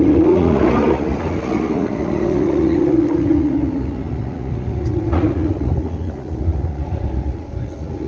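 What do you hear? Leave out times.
Car engines and exhausts as cars drive past at a car meet, over a steady traffic rumble, with voices in the background.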